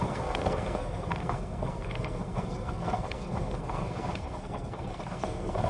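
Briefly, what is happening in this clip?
Steady rumble of a vehicle travelling over a dirt road, with wind buffeting the microphone and frequent small knocks and rattles from the bumps.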